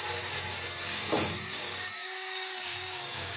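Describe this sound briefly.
A handheld power tool sanding bare sheet metal, a car's floor pan.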